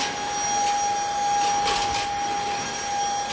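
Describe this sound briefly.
Cordless stick vacuum cleaner running with a steady high whine, its floor head pushed over a wood-look floor, making several brief scuffing sounds.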